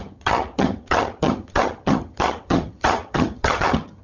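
A steady run of sharp percussive hits, about three a second, each with a short fading tail, stopping just before the end.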